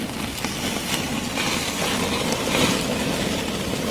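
Hamburger patties sizzling over the flaming coals of a charcoal grill, with faint crackles from the fire.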